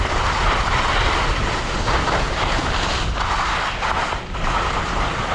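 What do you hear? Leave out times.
Skis scraping and hissing over chopped snow on a downhill run, with wind buffeting the microphone.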